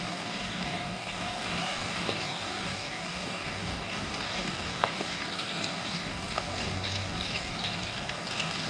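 Hot cooking oil in a large aluminium pot sizzling steadily as spoonfuls of ginger-garlic paste are added and fry in it, with a few light clicks.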